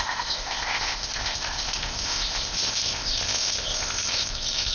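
Footsteps crunching on loose gravel, irregular crackles and clicks densest in the middle, over a low rumble of handling noise from the camera being carried.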